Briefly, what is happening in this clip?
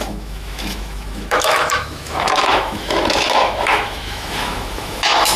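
Hand-tool work on a motorcycle's plastic side panel: irregular metallic clicks and clatter from a socket wrench and bolts.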